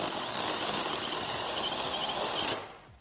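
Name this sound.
power drill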